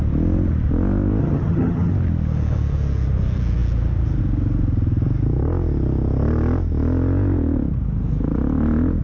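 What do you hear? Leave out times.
Enduro dirt bike engine heard from an onboard camera at race pace.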